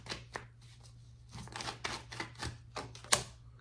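Tarot cards being shuffled and handled: a run of quick, dry card clicks in two bursts, the sharpest just before the end, over a steady low hum.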